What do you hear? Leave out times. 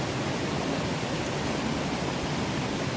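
Small waterfall cascading over rocks into a stream pool: a steady rush of water.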